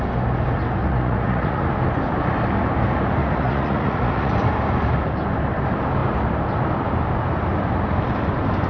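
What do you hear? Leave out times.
Steady hum of distant vehicle traffic.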